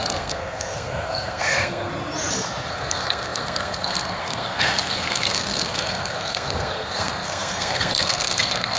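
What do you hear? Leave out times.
Outdoor background with faint bird chirps and a few sharp clicks and knocks.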